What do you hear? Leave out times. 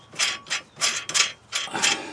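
Steel bolts and a nut clicking and scraping against a rusty exhaust pipe flange while a bolt is worked through and a nut is started on its thread by hand: a run of short clicks and rasping scrapes.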